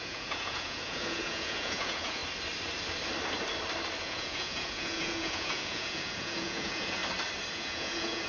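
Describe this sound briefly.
Double-stack intermodal freight train rolling past.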